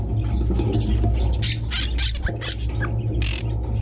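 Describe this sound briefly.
A flock of budgerigars and other small aviary birds chirping and chattering in rapid short calls.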